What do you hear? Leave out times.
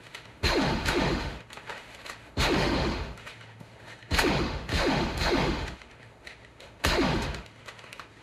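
Lightsaber swing and clash effects.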